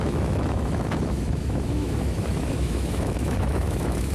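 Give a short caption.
Vehicle travelling along a road.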